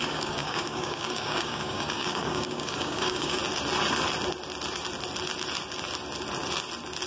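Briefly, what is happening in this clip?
Stick (SMAW) welding arc crackling and sputtering steadily as a rod electrode runs a bead joining thin 14-gauge square tube to thicker 3/16-inch flat bar.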